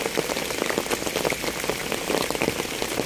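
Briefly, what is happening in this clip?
Steady rain falling, thick with the small clicks of individual drops, with a few louder drops standing out now and then.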